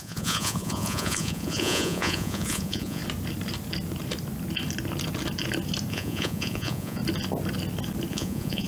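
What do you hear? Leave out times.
Close-miked chewing and biting of a soft fried donut with a sugar coating and matcha cream filling: many small wet mouth clicks and smacks.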